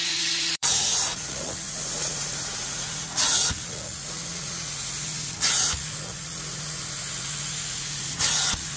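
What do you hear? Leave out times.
Hot-water carpet extractor running steadily with a low hum while its stair wand is worked over carpeted stair treads.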